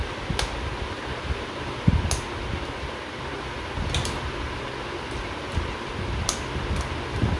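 Sharp clicks and a few low knocks of a hand wire stripper and wires being worked while wiring an electrical control panel, scattered several times, over a steady whir in the background.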